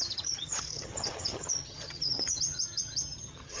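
A songbird singing: short runs of quick, high, falling whistled notes, one run at the start and another in the second half.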